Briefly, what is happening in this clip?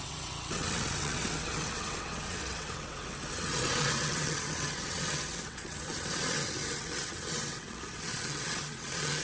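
An engine running steadily under a dense hiss.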